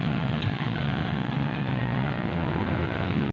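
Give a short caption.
Small motorcycle engine running steadily under the rider, with street noise.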